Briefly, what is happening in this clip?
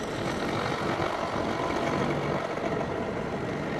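Milling machine spindle driving a slitting saw through a small metal ring, a steady machining noise as it cuts the slit that lets the part clamp onto a shaft.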